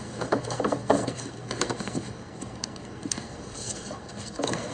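Gloved hand handling a rubber heater hose in an engine bay: a scattering of faint, irregular clicks and rustles as the hose is moved and pressed into place.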